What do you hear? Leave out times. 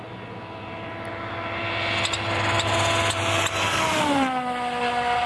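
A World Rally Car's turbocharged four-cylinder engine running hard at speed, growing louder as it approaches, with a few sharp cracks.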